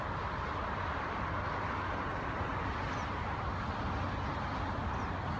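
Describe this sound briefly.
Steady distant rumble of an approaching freight train's diesel locomotives.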